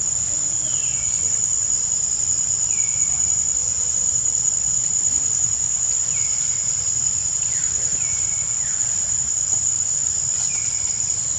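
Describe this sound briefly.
Steady high-pitched insect drone.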